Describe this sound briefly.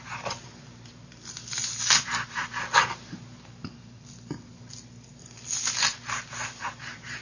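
Kitchen knife slicing green onions on a wooden cutting board.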